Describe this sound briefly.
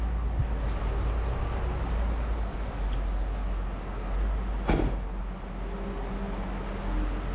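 Truck driving: a steady low road rumble.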